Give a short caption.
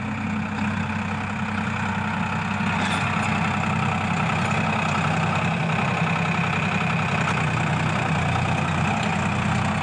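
Diesel farm tractor engine running steadily under load as it pulls a tine cultivator through the soil, ploughing the field.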